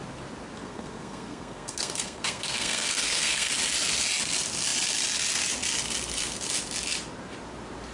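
Clear protective plastic film being peeled off a keyboard case, crackling and crinkling for about five seconds, with a few sharp crackles before and after.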